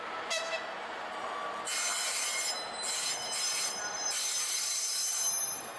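A České dráhy RegioPanter electric multiple unit pulls into the platform, its wheels squealing: a high-pitched squeal that comes and goes in several bursts from about one and a half seconds in.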